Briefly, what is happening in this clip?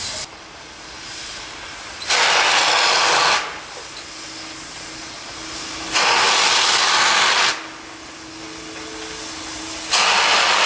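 Steam locomotive's boiler blowdown valve opened in repeated blasts.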